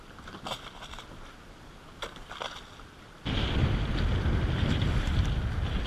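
Water lapping with a few sharp clicks, then about three and a half seconds in, loud wind buffeting the microphone over choppy water.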